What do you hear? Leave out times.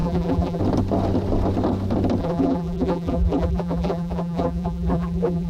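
Tammermatic T700 Lux rollover car wash heard from inside the car.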